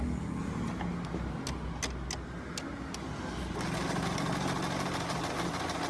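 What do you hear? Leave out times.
Norio electric domestic sewing machine running and stitching fabric, with its speed and loudness changing.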